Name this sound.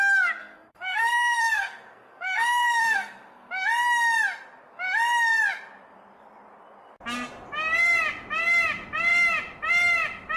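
peacock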